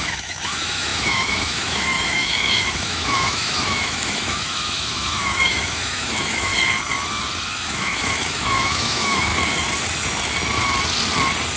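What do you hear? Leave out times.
24V DC electric brush cutter's motor whining at high speed as it cuts grass.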